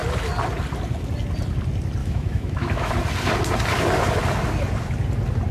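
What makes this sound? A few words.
water splashing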